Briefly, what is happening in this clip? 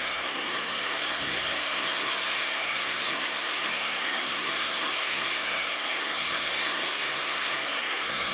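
Electric mixer running steadily at medium speed, whipping the no-bake dessert's mousse filling.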